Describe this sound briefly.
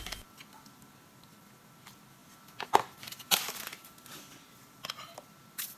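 A metal spoon clinking and scraping in plastic microwave food boxes, with scattered sharp clicks from the boxes being handled.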